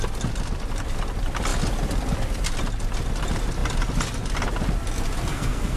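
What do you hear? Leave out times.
Land Rover driving over rough grass, heard from inside the cab: a loud, steady low rumble of engine and running gear.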